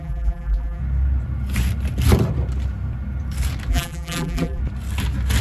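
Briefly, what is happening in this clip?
Kitchen cooking sounds over a steady low hum: liquid seasonings such as soy sauce poured into a pot of water, with sharp knocks of bottles and utensils.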